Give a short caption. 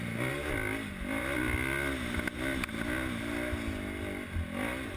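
2007 Polaris Outlaw 525 quad's single-cylinder four-stroke engine revving up and dropping off again and again as the throttle is worked through a lap of a motocross track. A few sharp knocks come through along the way.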